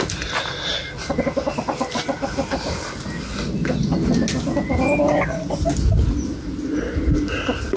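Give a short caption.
Backyard chickens clucking and calling.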